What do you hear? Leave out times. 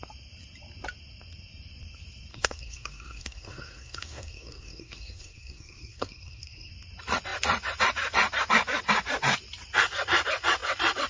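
Campfire crackling with scattered snaps, over a steady high chorus of insects.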